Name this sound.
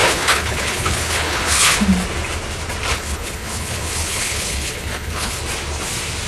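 tissue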